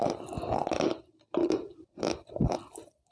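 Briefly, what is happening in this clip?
Slate pencil being bitten and chewed right at a lavalier microphone held to the mouth.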